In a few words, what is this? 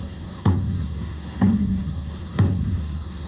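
taiko drum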